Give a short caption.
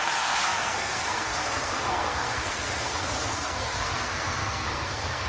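Boeing 767 airliner's jet engines running at power as it rolls past on a wet runway: a loud rushing roar that slowly fades.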